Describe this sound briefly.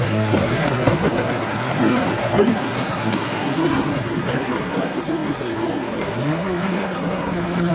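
Stand-up jet ski engines running hard on open water.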